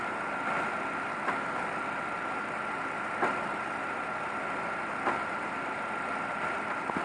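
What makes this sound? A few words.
car engine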